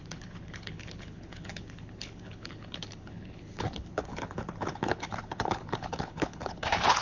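Sheet-mask packet crinkling and crunching as it is squeezed in the hands. It starts as scattered faint crackles and grows into loud, dense crinkling about seven seconds in.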